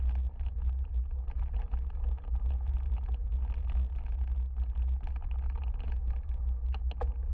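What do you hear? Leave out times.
A bike running fast over a bumpy woodland dirt trail, heard from a camera mounted on the bike: a steady heavy rumble of wind and vibration, with many small rattles and knocks from the trail.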